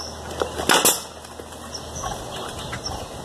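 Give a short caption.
Pneumatic nail gun driving nails into wooden fence boards.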